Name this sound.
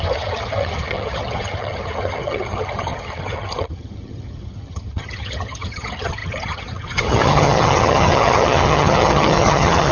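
creek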